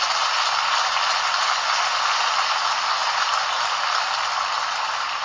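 Audience applause heard thin and narrow, as through a telephone or radio line, steady and then tapering off near the end.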